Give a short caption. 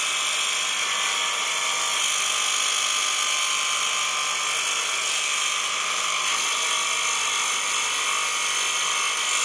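Surface grinder's abrasive wheel grinding a metal block and throwing sparks.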